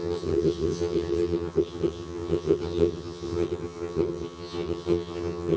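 Small waste-oil stove built from a fire extinguisher, burning hard with air forced in through a blower pipe: a steady, fluttering low tone from the flame with irregular crackles and pops throughout.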